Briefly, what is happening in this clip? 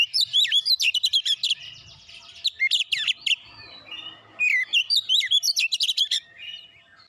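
Oriental magpie-robin singing loudly and continuously.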